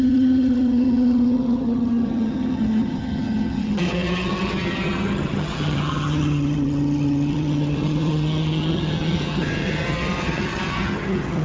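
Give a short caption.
Racing kart engine running at speed, heard onboard. Its pitch climbs slowly along the straights and drops back into the corners.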